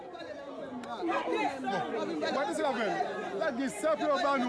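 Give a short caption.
Speech: a man talking in Haitian Creole.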